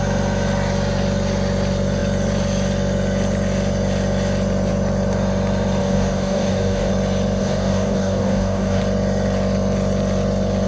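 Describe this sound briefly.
Neiko gravity-feed sandblaster gun blasting abrasive with a loud, steady hiss over the steady running of an electric air compressor.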